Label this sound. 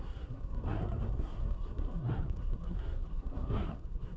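wind noise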